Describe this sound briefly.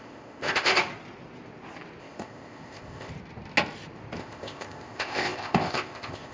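Footsteps and handling noise from someone walking with a handheld camera, over a steady outdoor hiss.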